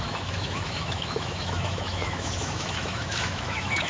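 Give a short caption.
Hands working in wet mud and shallow water, with small wet clicks and trickles, over a steady low hum.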